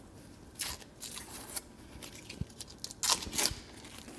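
Hand ratchet clicking in two short runs, about a second in and again about three seconds in, as a nut on a truck's front suspension is tightened.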